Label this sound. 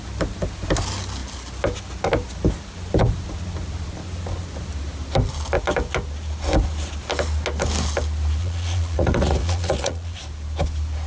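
dome light lens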